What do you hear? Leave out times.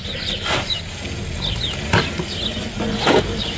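Steel shovel scooping a sand-and-cement mix off a heap and tipping it into a metal wheelbarrow.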